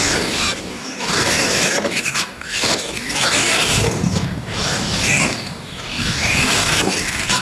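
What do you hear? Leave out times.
Electric motor and gears of a radio-controlled monster truck whining in repeated bursts as the throttle is worked, the pitch rising and falling with each burst.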